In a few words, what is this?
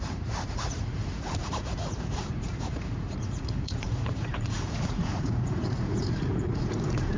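secateurs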